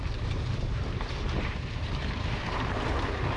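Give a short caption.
Wind buffeting the microphone of a handlebar-mounted action camera on a moving mountain bike, mixed with tyre noise on a gravel road.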